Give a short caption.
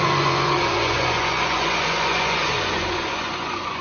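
Makita 4329 orbital-action jigsaw running steadily, its blade cutting through a solid wood worktop.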